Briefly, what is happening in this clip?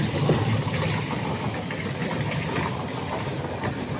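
Kiddie train ride's small cars rolling around a circular steel track, running steadily.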